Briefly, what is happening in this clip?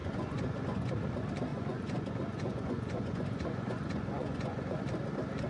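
Indistinct chatter of several people talking at once, over a steady low engine hum.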